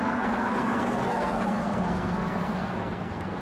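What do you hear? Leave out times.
Road traffic on a multi-lane road: cars passing one after another, each swelling and fading away.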